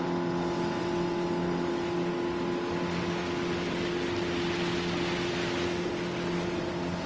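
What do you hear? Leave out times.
Fishing boat's outboard motor running steadily at cruising speed, with water rushing past the hull.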